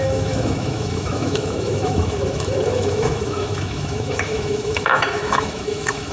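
Crunching of crisp deep-fried worms being chewed: a few scattered sharp cracks, the loudest a little past four and a half seconds in, over a steady low hiss.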